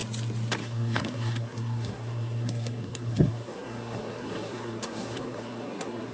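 Crinkling and rustling of a disposable diaper and its plastic bag being handled over a steady low hum. The crinkling is sparse and crisp through the first three seconds, and a single sharp knock comes about three and a half seconds in, after which the hum gets quieter.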